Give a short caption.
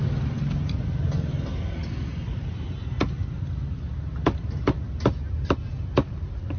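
Cleaver chopping roast meat on a chopping block: single sharp strikes here and there.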